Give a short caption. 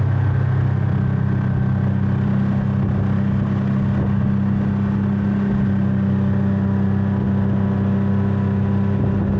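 A motorboat's engine running steadily at towing speed over the rush of its wake.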